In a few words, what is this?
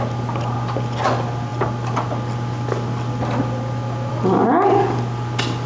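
ball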